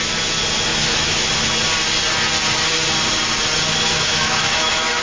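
Quadrotor drone's propellers and motors whirring steadily in flight, a dense whine of several pitches over a rushing hiss.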